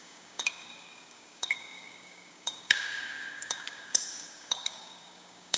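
Water dripping from a leak: irregular drops, about nine in six seconds, each a short pitched plink. The drop about three seconds in is the loudest and rings the longest.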